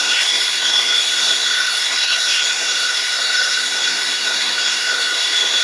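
Small electric RC helicopter's motor and rotor whining steadily as it hovers. It is flying sluggishly and surging at high throttle, which the fliers put down to a weak battery or a failing motor.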